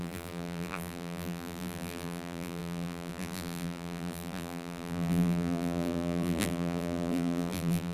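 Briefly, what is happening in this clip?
Sheet of 10 cm origami paper rustling and crackling as it is handled and creased, with a few sharp crinkles over a low steady hum.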